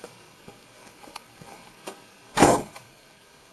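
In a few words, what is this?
thump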